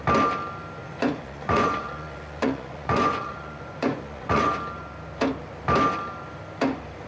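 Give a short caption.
Junttan PM25 piling rig's hydraulic impact hammer driving a precast concrete pile.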